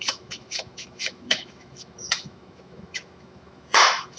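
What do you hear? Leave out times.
A deck of playing cards being shuffled by hand: an irregular run of short flicks and snaps of cards.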